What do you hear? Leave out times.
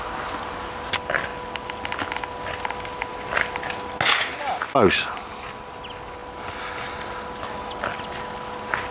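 Distant shotgun reports from other guns along the line: scattered faint cracks.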